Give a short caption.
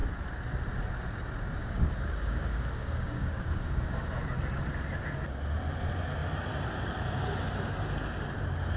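A motorcade of Toyota SUVs driving slowly past, with a steady sound of engines and tyres.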